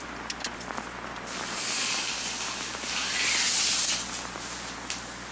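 Rustling of fabric and gear being handled and packed into a nylon backpack, with a few light taps and clicks. A louder rustle swells in the middle for two or three seconds.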